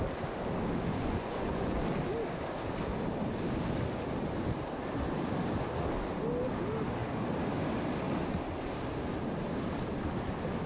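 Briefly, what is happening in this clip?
Whitewater river rapids rushing loudly and steadily, heard close to the water from a kayak running through them.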